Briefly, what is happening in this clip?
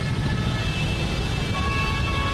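Jammed street traffic: a steady rumble of idling motorcycles and other vehicles.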